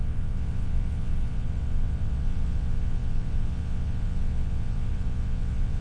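Steady electrical mains hum with a stack of buzzing overtones, unchanging throughout, with no other sound over it.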